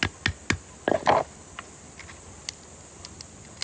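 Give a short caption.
A charred, fire-roasted cashew nut shell knocked against a rock.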